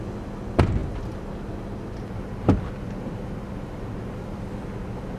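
Two sharp thumps about two seconds apart over a faint, steady low hum.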